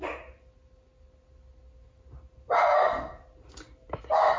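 Dogs barking: two loud barks about a second and a half apart, after a short, softer sound near the start.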